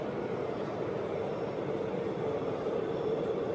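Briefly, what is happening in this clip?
Steady engine-like running noise.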